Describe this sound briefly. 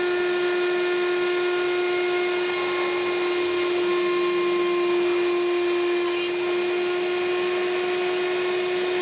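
A CNC router's spindle motor running with a steady high-pitched whine, alongside the rushing of a vacuum cleaner drawing off the dust at the cutter.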